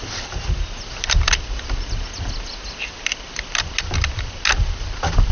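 Light, sharp mechanical clicks and knocks, about ten of them spread irregularly, from handling the scoped bolt-action rifle, over a low rumble on the microphone. No gunshot is heard.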